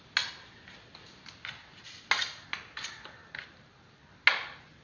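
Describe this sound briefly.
Metal spoon stirring spice powders and water into a paste in a stainless steel plate, clinking and scraping against the steel in irregular taps.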